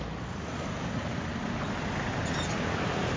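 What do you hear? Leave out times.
Busy road traffic.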